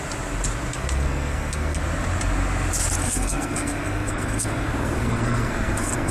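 Low, steady hum of a car heard inside its cabin, with scattered clicks and rustles from the phone being handled. The hum steps up slightly about half a second in.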